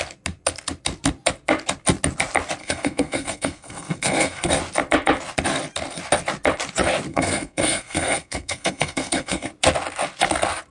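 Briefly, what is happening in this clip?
Short handheld bristle broom sweeping a tiled floor: quick, irregular scratchy strokes of the bristles across the tiles.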